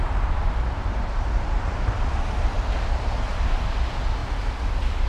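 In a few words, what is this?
traffic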